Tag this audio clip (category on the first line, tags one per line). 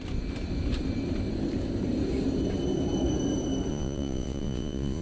Sound effects > Vehicles
rail
tram
vehicle